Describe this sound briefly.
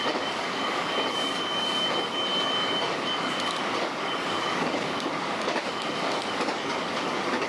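JR West 223 series electric train running at speed, heard from the driver's cab: a steady rumble of wheels on rail with scattered clicks from the track. A thin, high, steady whine sits over it for much of the time.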